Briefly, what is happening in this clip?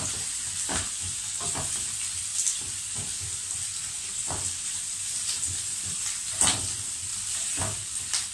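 Sliced zucchini, carrots and onion sizzling in olive oil in a stone-coated frying pan, with a wooden spatula scraping and knocking against the pan at irregular moments as they are stirred.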